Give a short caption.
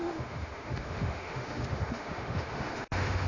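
Wind buffeting the phone's microphone over small waves washing up on the shore.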